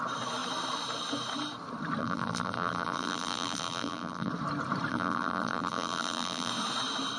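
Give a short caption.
Scuba diver's regulator breathing underwater.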